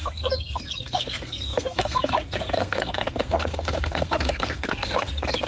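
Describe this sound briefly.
A flock of chickens and young chicks clucking and calling continuously as they feed, a busy stream of short calls.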